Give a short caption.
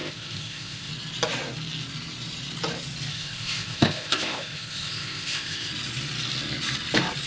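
Small three-wheeled autonomous spinning robot running on a tabletop.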